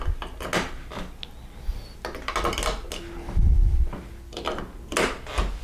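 AA batteries being pressed into the battery compartment of a Nest x Yale smart lock's interior unit: a series of plastic clicks and snaps, the sharpest near the end. About halfway through, a steady tone sounds for over a second as the lock powers up.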